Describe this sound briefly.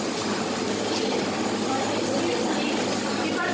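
Busy indoor market ambience: indistinct chatter of many people over a steady low hum, with a few sharp clinks and knocks scattered through it.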